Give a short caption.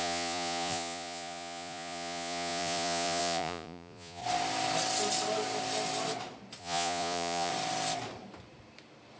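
Powered fogging sprayer blowing mist in three bursts, a loud hissing rush over a steady mechanical hum, each cutting in and out abruptly.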